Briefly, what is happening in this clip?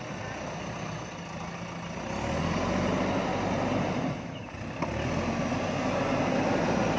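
JCB 3DX backhoe loader's diesel engine revving up and dropping back again and again as the front loader scoops gravel and lifts its bucket.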